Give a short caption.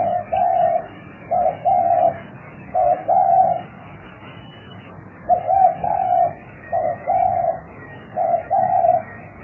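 Spotted dove cooing.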